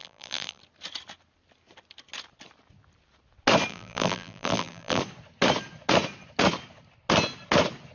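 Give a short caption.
9mm pistol firing at steel targets.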